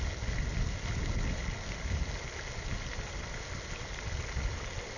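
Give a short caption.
Steady splashing hiss of a pond fountain aerator's spray.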